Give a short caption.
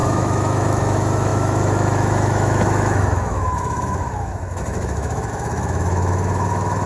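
John Deere Gator's small gasoline engine, cold-started on choke, running with the gas pedal held down.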